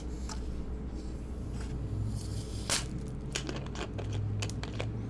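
Screw cap twisted open on a plastic bottle of sparkling water: a short rising hiss of escaping gas ending in a sharp crack about three seconds in, then a few lighter plastic clicks and taps.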